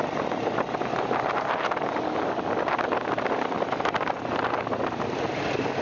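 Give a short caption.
Quad ATV engine running steadily while riding along a rough gravel dirt track, with rough noise from the tyres and ride over it.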